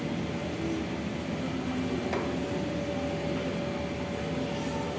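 Steady room noise: an even hum with a thin steady whine running through it, and one light click a little over two seconds in.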